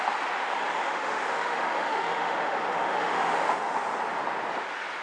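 Detroit QLine battery-electric streetcar running along its track, a steady rolling noise with a faint steady hum in it that eases off about four seconds in.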